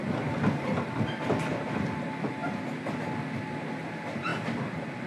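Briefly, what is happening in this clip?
JR Kyushu 103 series electric train running along the track, heard inside motor car MoHa 102-1518: a steady rumble with occasional clicks and clacks from the wheels.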